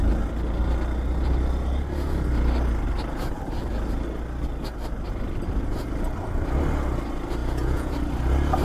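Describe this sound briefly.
Hero Xpulse 200 4V single-cylinder motorcycle running on an off-road trail, with heavy wind rumble on the helmet-mounted microphone and scattered knocks from the rough ground.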